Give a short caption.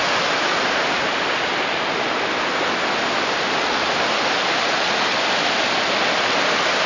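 Rushing water of a shallow, boulder-strewn mountain river running over rapids: a steady, even rush that holds at the same level throughout.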